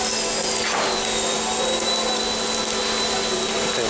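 Steady hum and hiss of operating-room surgical equipment. A thin high whine slides down slightly about a second in and then holds steady, and there is one brief click near one second.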